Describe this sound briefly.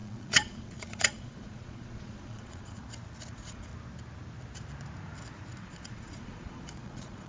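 Steel screwdriver tip scraping and ticking against the exhaust valves of a cast-iron Jeep 4.0 cylinder head as the valve edges are probed.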